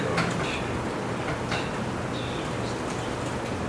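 A few faint, scattered clicks from a laptop being operated, over a steady low room hum.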